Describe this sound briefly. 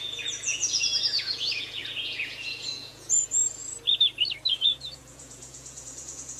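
Birdsong.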